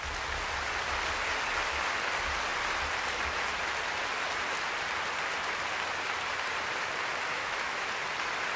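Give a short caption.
Large concert-hall audience applauding.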